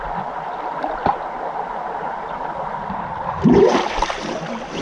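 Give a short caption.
Muddy creek water splashing and sloshing as people lying in a shallow pool shift their bodies and reach underwater with their arms.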